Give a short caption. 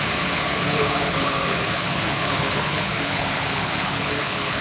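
Air-powered double-action sander fitted with sandpaper, running on a truck's body panels to sand them before painting; its whine wavers up and down in pitch over a steady hum.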